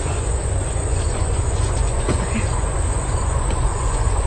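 Insects trilling in a steady, continuous high-pitched buzz, over a low rumble.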